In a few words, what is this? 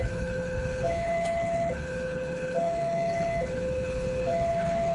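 level crossing alarm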